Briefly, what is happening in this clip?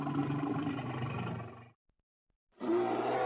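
Bear roaring and growling.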